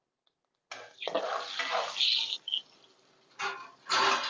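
Mustard seeds and urad dal sizzling in hot oil in a kadai for a tempering. There is a sudden hiss about a second in that lasts a second and a half, then two shorter bursts of sizzling near the end.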